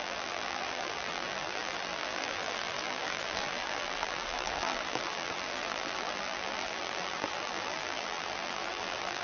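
Small creek running steadily over rocks: an even rush of flowing water, with a few faint clicks over it.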